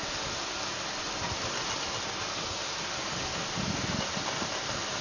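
Mushrooms, onions and wild boar ham bacon frying in butter in a pan: a steady, even sizzle.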